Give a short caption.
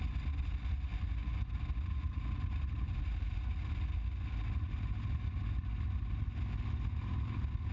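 A motorcycle cruising steadily along the road, with a low, even rumble of wind on the bike-mounted microphone over the running engine.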